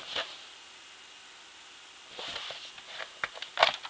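Hands handling and opening a plastic DVD keep case: a click, a short rustle about two and a half seconds in, then several sharp clicks near the end.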